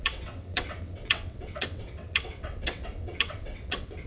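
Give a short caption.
Cuckoo clock's pendulum movement ticking in a steady, even tick-tock.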